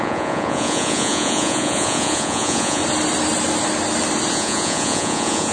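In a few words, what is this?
ambient noise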